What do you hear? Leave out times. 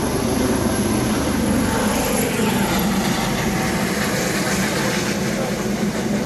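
Steady turbine and rotor noise of a twin-engine Eurocopter AS365 Dauphin helicopter lifting off and climbing away.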